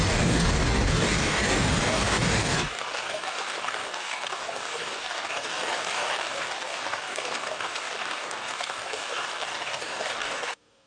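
A loud, deep rushing noise abruptly loses its low end about three seconds in and goes on as a steady hiss. The hiss cuts off suddenly near the end, leaving only faint room tone.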